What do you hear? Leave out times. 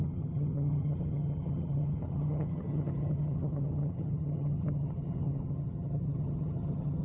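Motorcycle engine running steadily at cruising speed, a low even drone, under a rush of wind and road noise.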